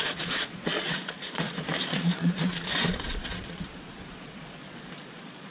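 Polystyrene foam packing and the metal parts nested in it being shifted by hand: irregular light knocks, scrapes and rustles for about three and a half seconds, then it goes quiet.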